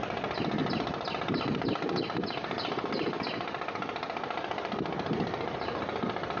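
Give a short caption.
Diesel engine of a river passenger launch running with a fast, rattling throb.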